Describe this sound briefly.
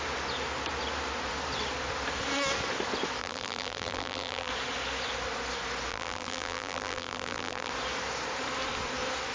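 Honeybees buzzing around an open hive of a busy, newly installed package colony, a steady hum throughout.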